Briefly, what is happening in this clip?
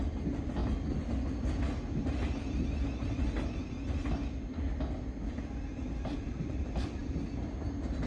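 Thameslink Class 700 electric multiple unit moving slowly over the station pointwork: a steady low rumble with irregular clicks as its wheels cross rail joints and crossings.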